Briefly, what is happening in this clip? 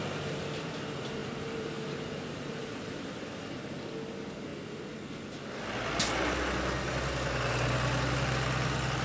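Barley pouring from a grain elevator spout onto a pile, with the elevator machinery running.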